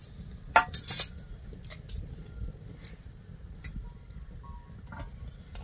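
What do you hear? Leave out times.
Scattered clicks and clinks of cooking things being handled beside an open fire: a plastic cooking-oil bottle opened and poured, and metal utensils knocked.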